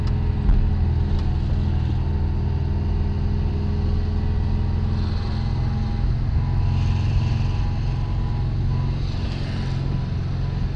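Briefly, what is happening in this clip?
A car's engine and tyre noise heard from inside the cabin while driving, a steady low rumble.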